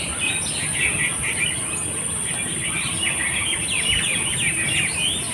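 Many small birds chirping in quick runs of short notes, over a steady high-pitched insect drone.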